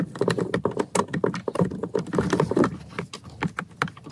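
Quick, irregular clicks and scrapes of a T20 Torx driver turning a screw out of the plastic steering-column shroud.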